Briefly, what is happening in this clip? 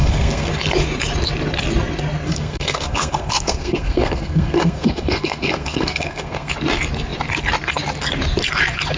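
Close-up chewing and crunching of food eaten by hand, mostly crisp fried noodles, in many irregular crackly bites.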